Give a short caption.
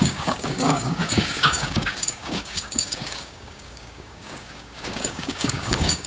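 Beagle puppy making small vocal play noises and scuffling while wrestling with a person's hands on carpet.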